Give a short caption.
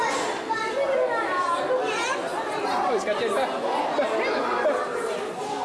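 A crowd of young children chattering and calling out all at once, many high voices overlapping continuously.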